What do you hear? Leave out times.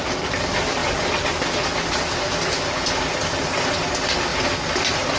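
Chicken curry sizzling steadily in a frying pan.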